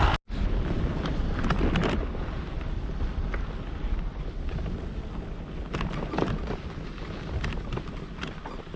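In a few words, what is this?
vehicle engine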